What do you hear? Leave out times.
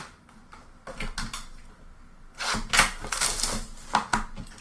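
Crinkling and tearing of a hockey card box's wrapping as it is opened, with the cardboard box and cards being handled.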